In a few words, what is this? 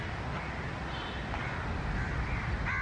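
crow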